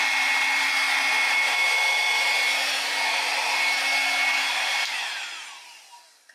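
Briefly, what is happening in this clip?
Small handheld hair dryer blowing steadily, with a steady hum and a higher whine over the rush of air.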